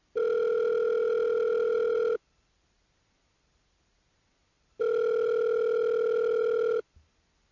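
Telephone ringing tone of an outgoing call heard on the caller's line: two steady rings, each about two seconds long, the second starting about four and a half seconds in.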